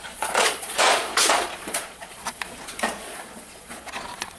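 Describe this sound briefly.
Plastic clatter and clicks of Nerf foam-dart toy blasters being picked up and handled, with irregular knocks and rustling.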